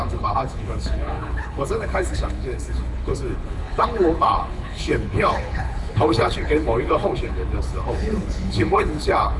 Qingdao E. Rd., Taipei City - Protest
Walking through the site in protest, People and students occupied the Legislature
Binaural recordings